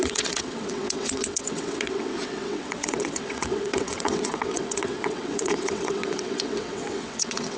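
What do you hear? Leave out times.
Tiny resin diamond-painting drills being poured and shaken into small plastic storage compartments, giving quiet irregular pattering and clicking. There are occasional sharper clicks of plastic containers and lids being handled.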